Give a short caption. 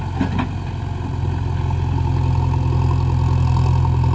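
JCB backhoe loader's diesel engine running steadily while its backhoe bucket tips loads of earth into an old well.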